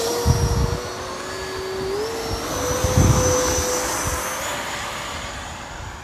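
Radio-controlled model jets whining at takeoff power, the tone stepping up in pitch a few times as the throttle is advanced. Loudest about three seconds in, then fading as they climb away.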